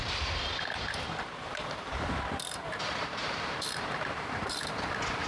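Ratchet wrench clicking in four short bursts while a bolt on the Chevrolet Spark's plastic intake manifold is loosened, over a steady low rumble.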